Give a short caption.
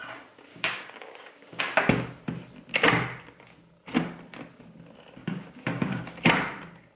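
Handling noises from a Bell Broozer motorcycle helmet on a tabletop: an irregular run of sharp clicks and hollow knocks as the visor is worked and the shell is turned and set down.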